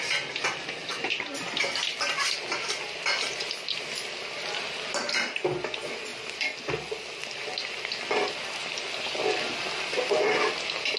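Chicken pakoras deep-frying in hot oil, a dense crackling sizzle full of small pops, with a metal ladle stirring and knocking against a pot now and then.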